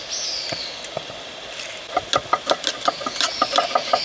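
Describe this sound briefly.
Small birds chirping and twittering outdoors.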